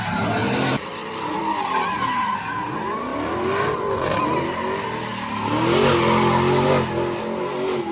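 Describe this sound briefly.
Pickup truck doing a burnout: tyres squealing steadily while the engine revs up and down again and again as it spins donuts.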